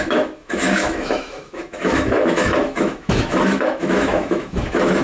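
Block plane taking a series of short, quick strokes across the edge of a hard maple board, the blade scraping the hard wood as it skims off saw burn marks.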